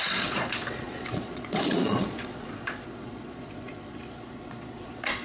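Aluminium antenna elements and plastic clips rattling and clicking as the assembled antenna is handled: a short rattle about one and a half seconds in, then single sharp clicks about two and a half and five seconds in.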